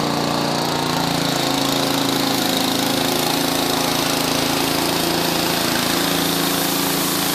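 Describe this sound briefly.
Small gasoline engine running steadily.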